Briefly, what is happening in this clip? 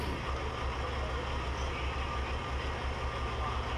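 Big diesel engine of a pro street pulling semi truck idling through its straight stack: a steady, deep rumble.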